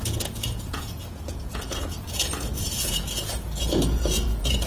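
Light clicks, taps and rustles of a headlight unit and its wiring being handled and pushed into the metal headlight bowl, a few sharper clinks among them.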